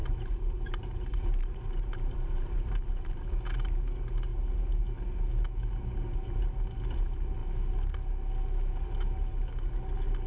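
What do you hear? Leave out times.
Honda Pioneer 700-4 side-by-side's single-cylinder engine running steadily under way on a dirt trail, its drone drifting up and down in pitch with the throttle. Under it runs a strong low rumble, and scattered clicks and rattles come over the bumps.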